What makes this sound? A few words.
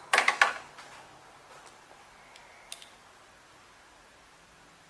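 air blow gun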